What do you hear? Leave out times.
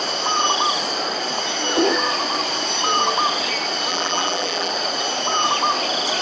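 A steady high insect chorus.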